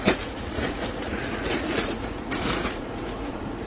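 Thin plastic bag crinkling and rustling as it is opened and a power cable is pulled out of it, with a sharp crackle about a third of a second in.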